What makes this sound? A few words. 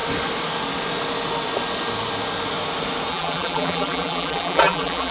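metal parts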